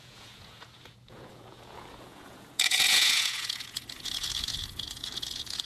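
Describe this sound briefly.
Dry cat kibble poured from a plastic container into a bowl.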